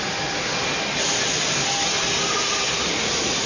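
Factory workshop background noise: a steady hiss with no clear single source, growing louder about half a second in.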